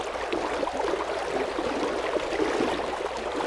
river Drava, Loka - legs and river